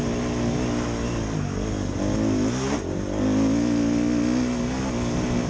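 Dirt bike engine running under way on the trail, its revs dipping and climbing again a couple of times as the rider rolls off and back on the throttle.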